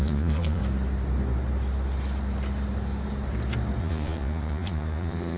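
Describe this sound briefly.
An engine idling steadily with a constant low hum, with a few faint light clicks now and then.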